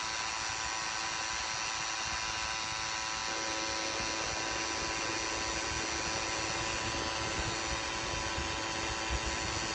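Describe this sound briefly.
Small motorized-bicycle engine running at steady high revs while cruising, its buzzing whine holding one pitch.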